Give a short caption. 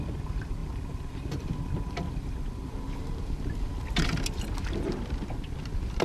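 Steady low rumble of a fishing boat's outboard motor running slowly, with a faint steady whine over it and a few small clicks.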